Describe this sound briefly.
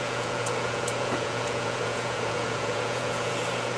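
Steady mechanical hum and hiss of a motor running.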